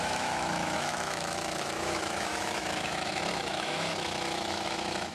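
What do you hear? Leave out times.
Several demolition derby trucks' engines revving hard under load as the trucks shove against each other, the pitch rising and falling as the drivers work the throttle.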